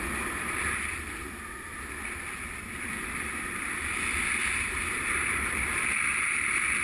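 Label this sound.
wind noise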